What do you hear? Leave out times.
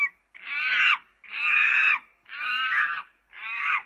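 White domestic ducks quacking.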